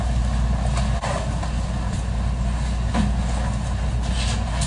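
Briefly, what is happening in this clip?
A steady low rumble with scattered light clicks.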